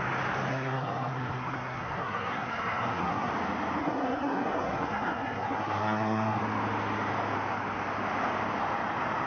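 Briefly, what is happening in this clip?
Road traffic: cars driving past on a nearby street, with a steady rush of tyre and engine noise and the hum of individual cars rising and fading now and then.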